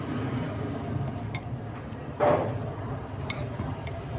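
Steel chopsticks clinking lightly against a ceramic noodle bowl, a few faint scattered ticks, with one brief, louder rushing noise about halfway through over a steady low hum.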